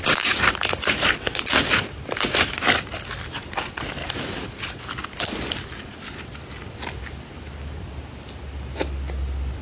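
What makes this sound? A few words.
slime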